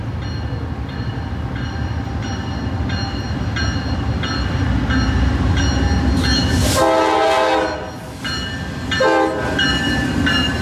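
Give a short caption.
A heavy freight train led by a Norfolk Southern GE C44-9W diesel locomotive approaches with its engines rumbling.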